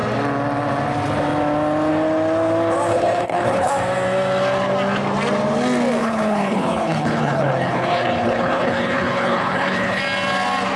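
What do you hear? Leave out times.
Time attack race car engines running hard on track, their pitch repeatedly climbing under acceleration and dropping through gear changes and braking, with more than one car heard at once.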